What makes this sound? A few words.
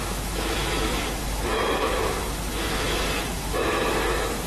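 breathing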